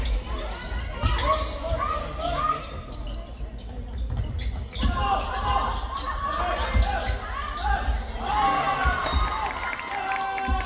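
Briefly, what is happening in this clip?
Basketball game play on a hardwood court in a large echoing hall: the ball bouncing repeatedly, sneakers squeaking on the floor and players' voices calling out.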